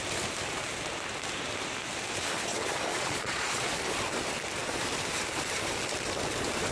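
Wind gusting, swelling and easing twice, with the nylon of a rain jacket rustling close to the microphone and a few small handling clicks.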